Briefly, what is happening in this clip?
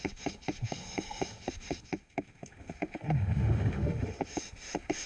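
Scuba diver breathing through a regulator underwater.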